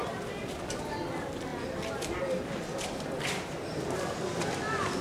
santiago de Cuba, calle, mediodia